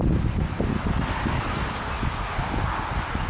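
Wind gusting on the microphone, with leaves rustling in the tree overhead; a stronger gust comes just after the start.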